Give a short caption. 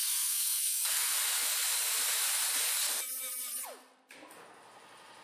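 Handheld plasma cutter hissing steadily as it cuts a steel tank wall around the old 1-inch outlet.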